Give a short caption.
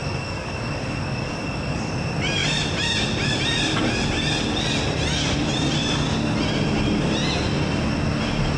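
Forest ambience: insects droning in several steady high tones.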